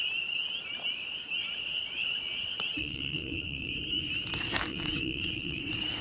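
Chorus of spring peepers: many short, rising peeps overlapping into a steady high-pitched band. About two and a half seconds in, the background becomes noisier, and a couple of sharp knocks come later.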